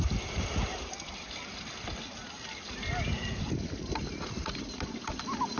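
Hard-boiled egg tapped against a wooden cutting board to crack its shell: about six sharp, short taps starting about four seconds in.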